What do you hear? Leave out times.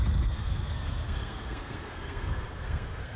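Royal Aircraft Factory B.E.2c biplane's engine running as it flies past.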